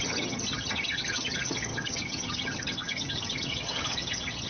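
Aquarium filter returning water into a turtle tank: a faint, continuous trickle and patter of small drops over a steady low motor hum.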